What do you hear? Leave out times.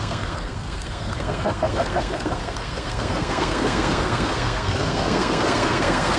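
Water lapping and splashing with wind rumble on the microphone.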